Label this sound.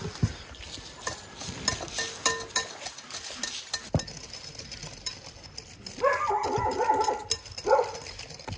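dog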